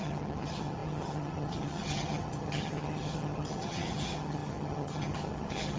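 A gloved hand pressing and turning a raw chicken strip in a bowl of dry breadcrumbs: a run of short, irregular scratchy rustles, over a steady low hum.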